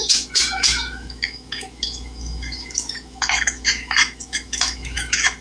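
Stir stick scraping and squelching through thick black chalk paste in a small jar, in short irregular strokes that come faster from about three and a half seconds in. The paste is a little chunky and is being worked toward a smooth, batter-like consistency.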